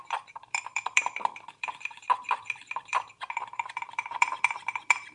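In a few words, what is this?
utensil in bowl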